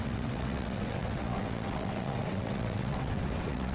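Steady low rumble of distant road traffic in an outdoor city ambience, with no single event standing out.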